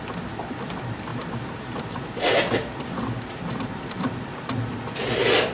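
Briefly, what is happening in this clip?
A DeMarini CF composite bat turning under pressure between the rollers of a bat-rolling machine, being broken in. It gives a steady run of faint crackling ticks over a low hum.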